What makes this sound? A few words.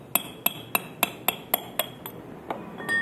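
steering rack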